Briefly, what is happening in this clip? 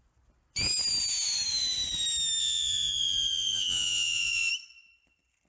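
Borgonovo Fischio-luce pyrotechnic fountain.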